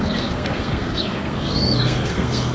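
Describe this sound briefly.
Outdoor ambience of small birds chirping over a steady background hiss.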